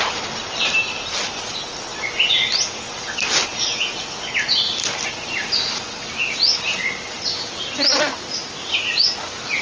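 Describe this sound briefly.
Small birds chirping in short rising and falling calls, with scattered sharp crackles and rustles of plants being brushed through and picked.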